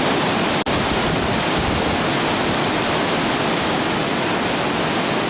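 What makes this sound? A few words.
wind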